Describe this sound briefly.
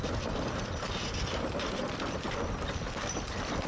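A team of harnessed mules pulling a wagon at a run.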